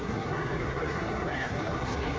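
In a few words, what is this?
car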